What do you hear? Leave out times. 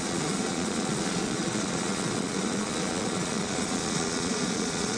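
A fan-driven machine running steadily: an even hum and hiss with no change.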